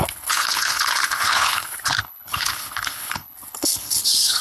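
A clear plastic bag of papers crinkling and rustling as it is handled, in irregular bursts with short pauses.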